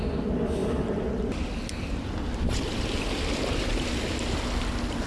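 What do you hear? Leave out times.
Wind rumbling on the camera microphone.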